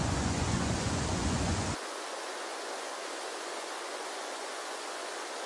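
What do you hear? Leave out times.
Steady rush of river rapids.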